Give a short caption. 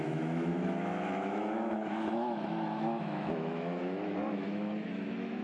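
Autocross race cars' engines revving hard and easing off as they race on a dirt track, the pitch climbing and dropping again and again with throttle and gear changes.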